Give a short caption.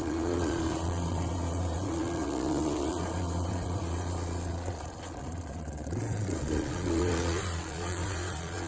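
Engine of a ridden off-road vehicle running under way, its pitch rising and falling with the throttle.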